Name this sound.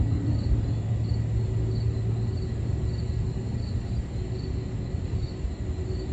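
jet aircraft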